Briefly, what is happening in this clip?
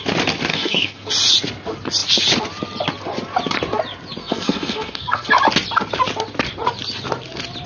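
Chickens in a fight, a hen attacking a young chicken: clucking and squawking calls, bursts of wing flapping and scuffling, with many short knocks and handling noise as they are pulled apart.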